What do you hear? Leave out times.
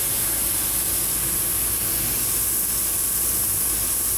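Harbor Freight double-action, suction-feed airbrush spraying paint in a steady, high hiss of air, swelling slightly a few times, over a steady low hum.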